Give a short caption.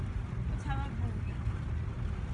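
Steady low road rumble inside a moving car's cabin, with faint voices rising over it now and then.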